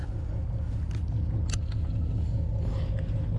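Sportfishing boat's engine running, a steady low rumble, with a couple of sharp clicks near the middle.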